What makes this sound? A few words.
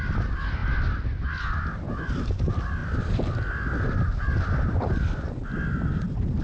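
crow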